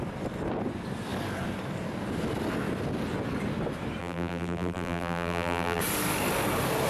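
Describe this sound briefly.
Inside a moving Mitsubishi-built non-air-conditioned city bus: engine and road noise with air rushing in through the open windows.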